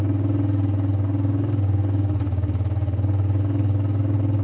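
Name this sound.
ATV engine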